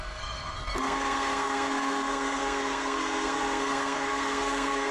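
Big Boy steam locomotive's whistle sounding one long blast of several notes at once, starting suddenly about a second in and held steady, over a low rumble.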